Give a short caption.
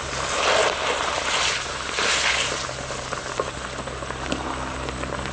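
Broth bubbling in a wok over a wood fire.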